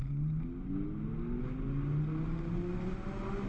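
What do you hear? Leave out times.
Audi R8 V10 Spyder's V10 engine through a Quicksilver aftermarket exhaust, running steadily under light load.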